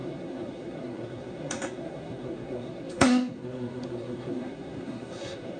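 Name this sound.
gas explosion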